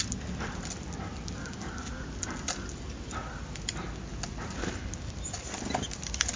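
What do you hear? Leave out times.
Scattered light taps and clicks of small birds landing, hopping and pecking at hanging wire and metal bird feeders, with a few sharper knocks among them.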